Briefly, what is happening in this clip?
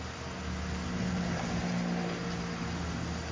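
An SUV's engine running as the vehicle pulls away slowly, a low steady hum.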